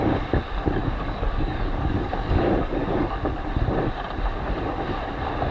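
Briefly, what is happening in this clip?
Wind buffeting the microphone over water rushing and splashing along the hull of an RS600FF hydrofoil sailing dinghy.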